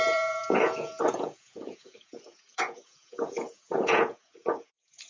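Steel ladle striking a metal kadai, ringing for about a second, then scraping and knocking against the pan in short irregular strokes as chopped tomatoes are stirred into the masala.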